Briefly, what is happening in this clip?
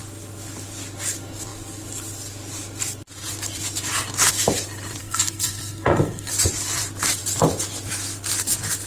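A low steady hum.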